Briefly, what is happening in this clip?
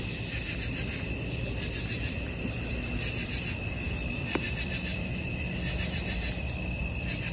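Night insect chorus.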